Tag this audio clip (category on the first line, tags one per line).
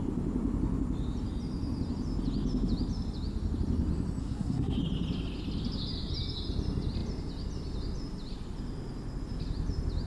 Soundscapes > Nature
Dendrophone
soundscape